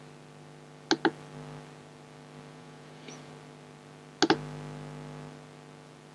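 Computer mouse clicking: two quick double clicks, one about half a second in and another about four seconds in, over a faint steady electrical hum.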